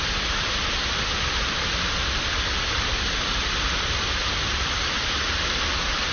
dresden, albertplatz, fountain at tram station
big classical fountain, with water circle to the centre
soundmap d: social ambiences/ in & outdoor topographic field recordings
16 June 2009, ~14:00